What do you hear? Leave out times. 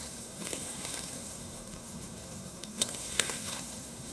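Wire whisk gently folding beaten egg whites into cake batter in a bowl: soft, wet swishing, with a few light clicks of the whisk against the bowl.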